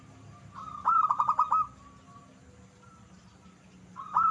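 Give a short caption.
Zebra dove (perkutut) cooing.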